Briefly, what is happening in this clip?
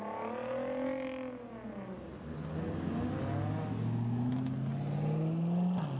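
Cars accelerating away with engines revving.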